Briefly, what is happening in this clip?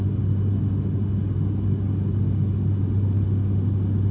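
Cabin noise of a Buddha Air turboprop airliner in flight: a loud, steady low drone of the engines and propellers with a constant deep hum.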